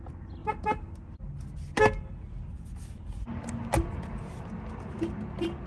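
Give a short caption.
Car horns tapped in many short toots, one after another.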